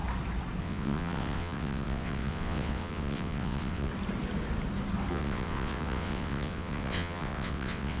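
Wind on the microphone, a steady low rumble, with a few short sharp clicks near the end.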